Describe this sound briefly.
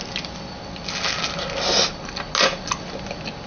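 Gloved hands mixing sauced noodles in a mixing bowl.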